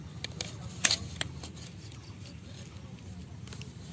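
Perforated plastic baskets and a bamboo tube being handled and fitted together: scattered light clicks and rattles of plastic, the sharpest about a second in.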